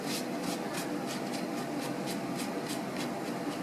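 Paper towel rubbed briskly back and forth over the textured surface of a 3D-printed plastic mask, wiping off wet weathering paint: an even run of scratchy strokes, about four a second.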